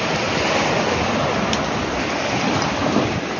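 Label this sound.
waves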